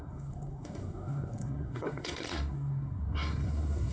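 Hands handling a beaded cord necklace: soft rustling of the cord with a few sharp clicks of stone beads and metal links about two seconds in, over a low steady hum.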